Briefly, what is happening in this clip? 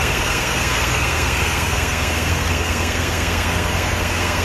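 2001 Ford 7.3 L Powerstroke V8 turbo diesel with a 66 mm Garrett Powermax turbo, heard from inside the cab while driving.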